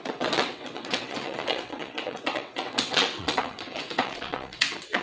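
Rapid plastic clicks and taps from the casing of an HP DeskJet Ink Advantage 2515 printer as its control-panel cover is worked with a screwdriver and pressed back into place.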